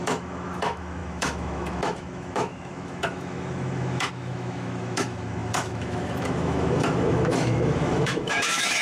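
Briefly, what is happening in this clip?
A hand-forged spring-steel billhook chopping again and again into a hardwood branch.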